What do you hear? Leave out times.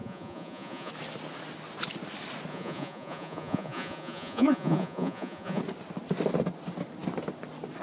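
Footsteps crunching in deep snow.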